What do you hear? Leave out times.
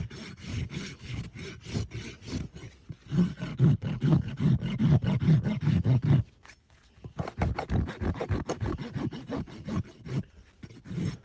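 Farrier's rasp filing a horse's hoof in quick, repeated back-and-forth strokes, with a few short pauses between runs of strokes.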